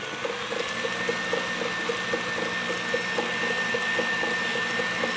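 Electric mixer running steadily in a bowl of cake batter, beating brown sugar, butter, eggs and milk together. A low hum and light, regular ticking, with a steady high whine coming in about a second in.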